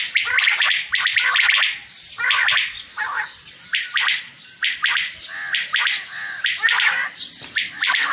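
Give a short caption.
A chorus of many caged male quails calling together: short, sharp repeated calls overlapping into a dense, unbroken stream.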